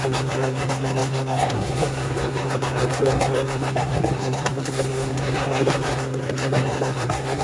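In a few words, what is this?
knife cutting foam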